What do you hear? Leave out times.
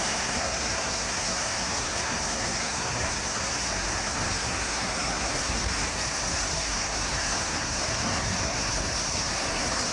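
Shallow stream rippling over rocks and stones, a steady even rush of water.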